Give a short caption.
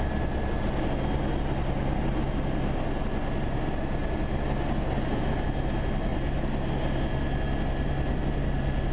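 Eurocopter AS350 Écureuil helicopter in flight, heard from inside the cabin: a steady, low drone of the rotor and turbine with a faint steady high whine over it.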